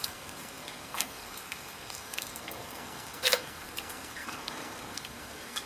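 Scattered small drips and clicks from wet soaked broad beans in a pressure cooker pot, with one sharp click about halfway through.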